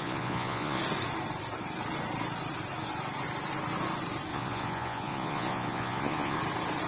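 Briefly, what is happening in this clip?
Small motorcycles running steadily at low speed on a rough dirt track, heard from on one of the bikes.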